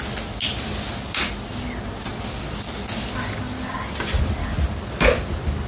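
A handful of sharp clicks and taps, the two loudest in the first second and a half, as a pen is handled and put down on a desk. Then a low rumble and a single thump, handling noise as the camera is picked up and moved.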